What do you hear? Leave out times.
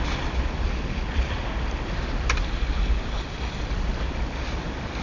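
Water rushing along the hull of a Drabant 27 sailboat under sail, with wind rumbling on the microphone.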